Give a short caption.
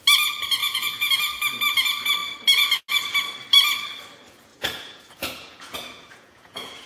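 Squeaker in a blue spiky rubber dog ball being squeezed by hand.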